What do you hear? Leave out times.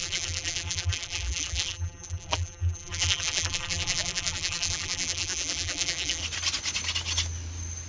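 Wooden hand-drill spindle spun back and forth between the palms on a wooden hearth board, making a fast, rasping friction grind.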